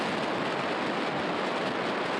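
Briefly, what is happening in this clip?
Rushing water running steadily, as from a river or stream, with no distinct tones.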